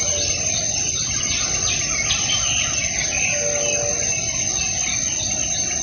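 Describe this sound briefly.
Steady high-pitched insect drone, with wild birds calling over it.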